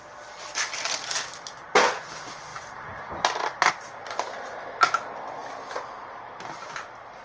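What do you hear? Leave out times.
Rummaging through a cluttered pile of household items: irregular clicks, knocks and rustles as objects are picked up, moved and set down.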